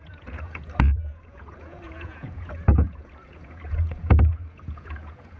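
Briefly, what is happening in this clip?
A plastic kayak being paddled on a river: water splashing and lapping against the hull.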